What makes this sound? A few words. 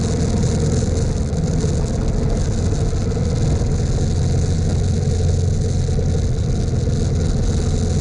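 motorcycle engine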